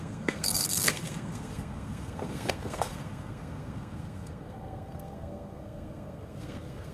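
Two short bursts of hiss, then scattered clicks and knocks of a burlap sack and a cable clamp being handled. A faint steady hum comes in about four seconds in.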